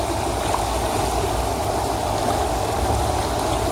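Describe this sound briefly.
River current flowing and rippling steadily over shallow, broken water: an even, unbroken rush of water.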